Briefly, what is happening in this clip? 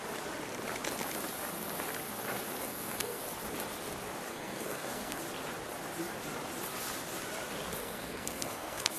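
Outdoor ambience of footsteps crunching on gravel, with faint voices and many small scattered clicks.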